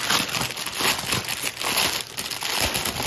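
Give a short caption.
Small plastic bags of diamond-painting drills crinkling and rustling as they are handled, with irregular sharp crackles throughout.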